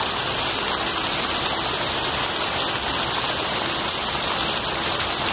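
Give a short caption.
Fountain water splashing steadily into its basins, a constant even rush with no breaks.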